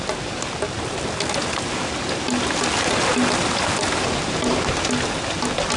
210908 Hail, heavy rain wind, on roof, mono, TORONTO 3am
Hail on roof, windy storm, mono. Audio Technica AT875r.
hail, rain, storm, weather, wind